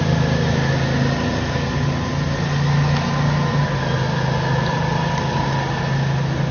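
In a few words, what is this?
engine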